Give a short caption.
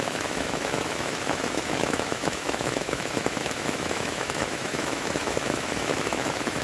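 Steady heavy rain falling on a concrete lane and dense foliage: an even hiss, dotted with many sharp hits of single drops.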